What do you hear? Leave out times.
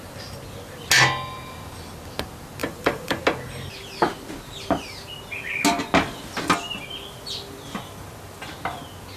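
Metal clinks, taps and rattles of painted steel parts on a restored Suffolk Super Punch cylinder mower being handled and fitted.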